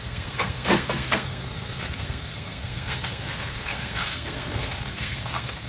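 Garden hose spraying with a steady hiss, water pattering on the grass, with a few faint brief knocks and splashes as a dog snaps at the stream.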